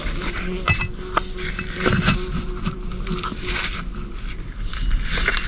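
Bricklaying sounds: sharp knocks of a trowel tapping bricks into cement mortar, the loudest about a second in, with scraping between.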